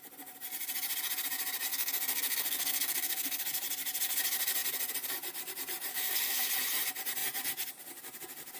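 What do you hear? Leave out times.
Steel wool scrubbing the steel cabinet of a Heathkit T-3 signal tracer to take off rust: a dense scratchy scrubbing in two long spells.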